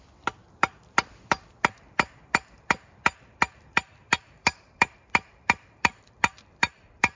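Wood being chopped with a hand tool: about twenty quick, even blows, roughly three a second, starting about half a second in.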